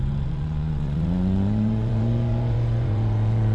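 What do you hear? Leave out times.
Front-end loader engine working through a loading cycle, its revs rising and falling as the machine backs off, fills its bucket with loam and drives back toward the truck.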